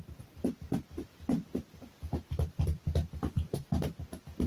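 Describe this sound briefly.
Hand massaging a dog's head and neck.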